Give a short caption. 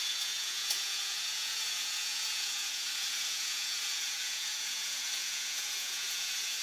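Battery-powered automatic can opener running around a can: a steady motor whir with a few sharp clicks.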